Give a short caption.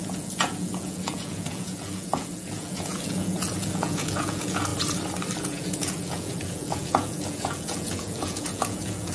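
Tempering spices (urad dal, chana dal, cumin and mustard seeds) sizzling in hot oil in a kadai while a wooden spatula stirs them, with scattered sharp clicks.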